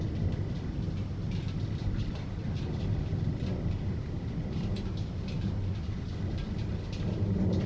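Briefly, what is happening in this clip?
Thunder rumbling over steady rain.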